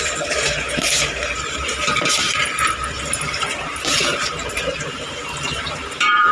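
Washed rice being tipped from a bowl into a cooking pot: scattered taps and clinks of the bowl against the pot over a soft wet rustle. A sharper clang with a short ring comes near the end.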